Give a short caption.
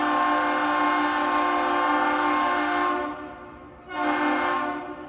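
Great Lakes freighter Burns Harbor sounding her deep ship's horn in the one-long, two-short master's salute.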